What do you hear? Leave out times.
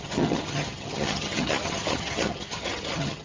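Dense, continuous crinkling and crackling of something being handled.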